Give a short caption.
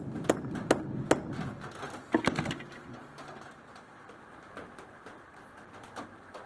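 Hammer striking a leaf-spring steel knife blade on a small anvil.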